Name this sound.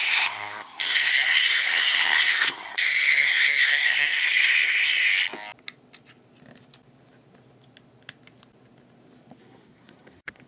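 rotary tool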